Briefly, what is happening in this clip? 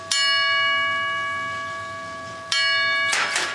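Ring bell struck slowly for a memorial salute.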